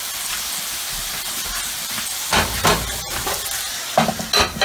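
Sautéed mushrooms sizzling steadily in a nonstick skillet. A silicone spatula then scrapes them out into a bowl, with about four sharp knocks of pan and spatula against the bowl. The sizzle dies away near the end as the pan comes off the heat.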